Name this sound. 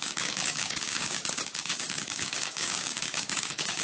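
firework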